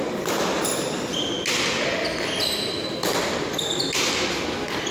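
A hard frontón ball smacking sharply off the wall, floor and players' hands during a rally, four impacts spaced about one to one and a half seconds apart, echoing in a large hall over a low crowd murmur.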